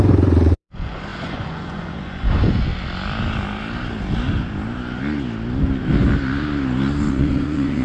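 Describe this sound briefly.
Off-road engine running loud and steady with a slightly wavering pitch.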